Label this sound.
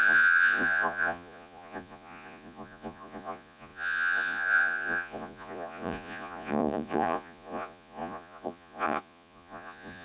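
fishing reel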